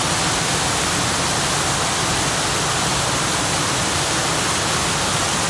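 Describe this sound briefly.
Small waterfall on a stream: water pouring and splashing in a steady, even rush.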